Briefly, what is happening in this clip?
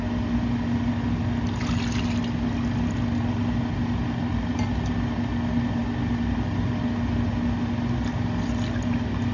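Steady low machine hum of kitchen equipment throughout.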